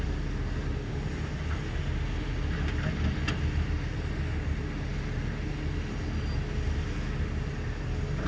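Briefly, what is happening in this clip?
Heavy earthmoving machinery's diesel engine running steadily under load.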